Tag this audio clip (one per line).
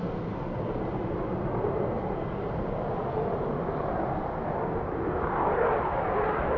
plane
aviation
military
fighter